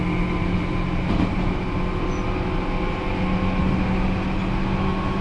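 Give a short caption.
Onboard running sound of a Tobu 9000 series armature-chopper electric train car: steady motor and chopper hum with several held tones, a few rising slowly in pitch, over rail noise.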